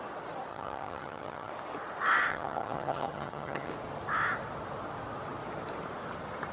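Two short animal calls about two seconds apart, with a fainter third one near the end, over a steady outdoor background hiss.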